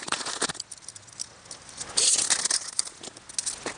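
Hands handling small pieces of backpacking gear: crinkly rustling with scattered small clicks and taps, and a louder rustle a little past halfway.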